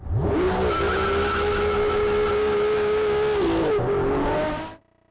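A sports car engine revving up sharply and held at high revs for about four seconds, with a screeching tyre-squeal hiss over it. The pitch dips briefly near the end before the sound cuts off suddenly.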